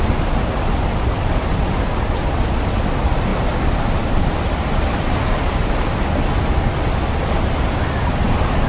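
Steady soft wash of the calm Baltic Sea, with a few faint, short high chirps now and then.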